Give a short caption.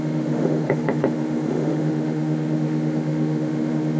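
A steady low appliance hum, like a fan or air conditioner.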